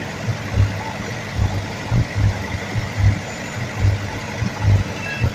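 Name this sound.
thumps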